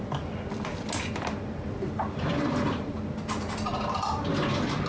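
Light clicks and knocks of kitchen containers being handled, spice jars and lids being picked up and set down on the counter, with a short rustle about halfway through.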